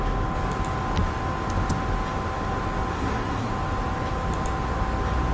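One sharp computer click, from a mouse button or key, about a second in, followed by a few much fainter ticks, over steady background hiss and a faint steady tone.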